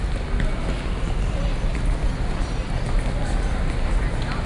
New Taipei City, Taiwan - Train station and underground mall
Banqiao District, New Taipei City, Taiwan